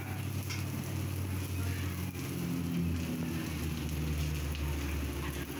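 Shredded cabbage and other vegetables sizzling as they are stir-fried and tossed in a wok over a gas burner, whose flame gives a steady low rumble underneath.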